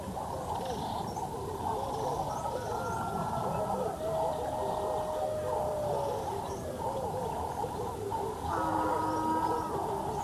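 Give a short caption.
Several voices talking and calling over one another, muffled, with most of the sound low in pitch as on an old film soundtrack.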